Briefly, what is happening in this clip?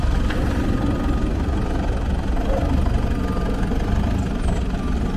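A car pulling away while towing a small caravan: engine and road noise, with a low rumble that swells and fades unevenly.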